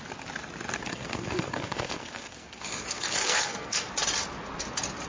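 Busy pedestrian street: footsteps and scattered sharp clicks and knocks on paving stones, with a louder swell of noise about three seconds in.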